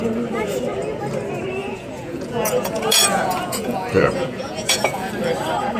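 Restaurant dining-room background: a murmur of other diners' voices with dishes and cutlery clinking, and a few sharp clinks, the loudest about two and a half seconds in and another about four and a half seconds in.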